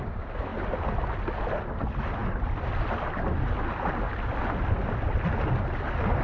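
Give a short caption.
Wind buffeting the microphone in a steady rush, with no engine tone or voices.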